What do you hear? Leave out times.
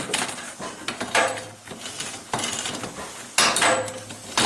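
Steel strip being rolled into a cone in a hand-cranked homemade slip roller, giving irregular metallic clanks and knocks with the steel now and then ringing briefly.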